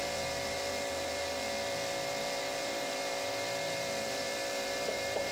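Shop air compressor running, a steady hum of several constant tones with a low drone that comes in just after the start.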